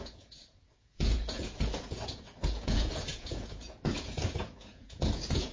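Bare-knuckle punches landing on a hanging heavy punching bag, a run of sharp hits starting about half a second in. Each hit is followed by the suspension chain jingling: the bag hangs loose at the top, so the chain jingles more than usual.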